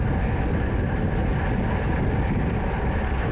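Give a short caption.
Steady rush of wind and road noise on a GoPro riding on a racing bicycle at speed, with a faint steady whir from the bike underneath.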